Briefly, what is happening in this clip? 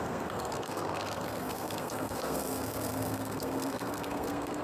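Broth boiling and food sizzling in an electric two-in-1 hotpot and grill cooker, a steady bubbling hiss with occasional sharp clicks.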